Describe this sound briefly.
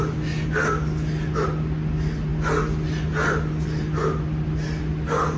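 A kettlebell lifter's hard, rhythmic breathing under the sustained effort of 20 kg snatches.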